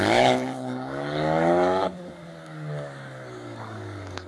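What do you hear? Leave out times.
2013 Ford Focus ST's turbocharged 2.0-litre four-cylinder through an MBRP catless downpipe, accelerating hard: the engine pitch climbs again and again, dropping sharply at each gear change as the car pulls away.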